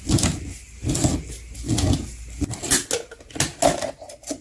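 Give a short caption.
Steel oil filter can being turned by hand in a roller-wheel oil filter cutter.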